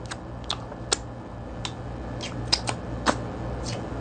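Scattered sharp clicks and cracks of king crab shell being handled and cut with kitchen scissors, about ten irregular snaps.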